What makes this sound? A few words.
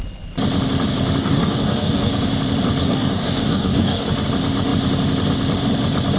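outboard motor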